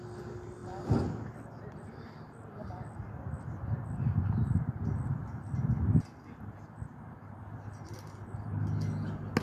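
Indistinct voices and low rumbling noise, with one sharp knock about a second in, where a steady hum stops.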